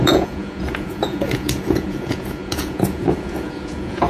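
Scattered light clicks and taps at irregular intervals, as dishes and utensils are handled at a table.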